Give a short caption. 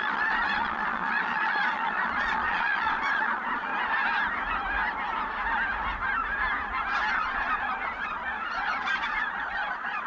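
A large flock of Ross's geese calling all at once in a dense, unbroken chorus.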